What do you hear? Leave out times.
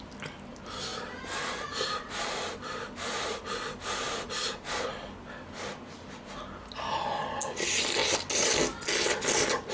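Close-miked eating of pork spine stew: spoonfuls of broth and greens slurped and chewed in short noisy strokes.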